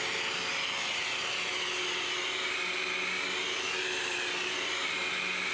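Hoover Elite bagless upright vacuum cleaner running steadily while being pushed over carpet. Its motor whine holds several steady lower tones, and a high whine slowly rises and falls in pitch.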